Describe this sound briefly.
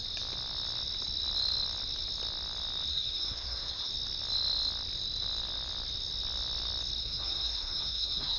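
Steady chorus of crickets trilling on two high-pitched bands.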